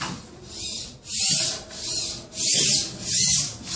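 Small humanoid robot's servo motors whining in a run of short high-pitched bursts, roughly one and a half a second, each rising and falling in pitch as a limb moves and stops, while the robot goes down into a push-up-like pose.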